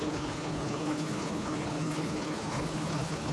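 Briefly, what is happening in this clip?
Footsteps on a hard floor.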